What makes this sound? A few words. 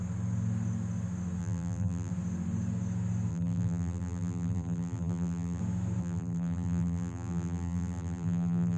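mechanical hum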